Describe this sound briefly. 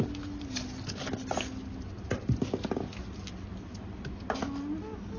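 Hamsters scurrying and rustling through loose wood shavings, with a scattering of sharp light taps.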